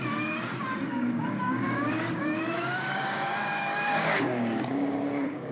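2003–04 Ford Mustang SVT Cobra's supercharged 4.6-litre V8 revving hard while the rear tires spin and smoke in a powerslide. The engine pitch wavers, climbs steadily for a couple of seconds, drops sharply about four and a half seconds in, then holds steady.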